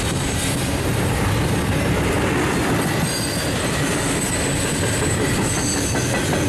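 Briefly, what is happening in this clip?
Double-stack intermodal freight cars rolling past on steel wheels, with high wheel squeal over a steady rumble and clatter of the rail joints.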